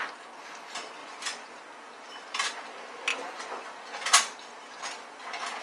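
Scattered clinks and knocks of kitchen utensils and dishes, about nine short separate strikes, the loudest just under four and a half seconds in.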